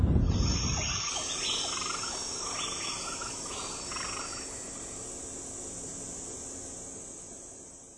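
Nature ambience of a steady high-pitched insect drone with a run of short repeated chirps. A low rumble dies away in the first second, and the whole fades out near the end.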